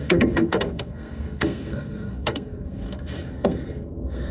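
Scattered sharp metal clicks and taps, about half a dozen at irregular intervals, from a bolt and hands knocking against a Pontiac 350's fuel pump and block while the pump's mounting bolts are being started.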